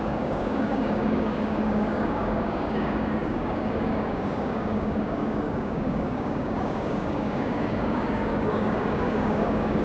Porto, São Bento Train Station, main hall - Porto São Bento